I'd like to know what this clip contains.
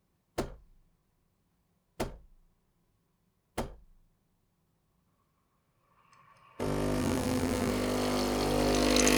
Soundscapes > Other
Bosch Tassimo coffee machine
I recorded the sound of my Tassimo coffee machine. The entire brewing process is recorded — from start to the finished cup of coffee. Recorded with a Zoom H1n and a Movo X1-Mini microphone mounted on a mini tripod.
coffee, coffee-machine, H1n, kitchen, MovoX1-mini, tassimo